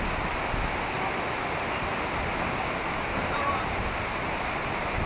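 Steady rush of fast-flowing river water below the bridge, even and unbroken, with faint voices mixed in.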